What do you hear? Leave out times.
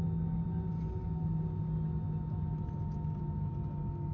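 Airbus A320 cabin noise on the ground after landing.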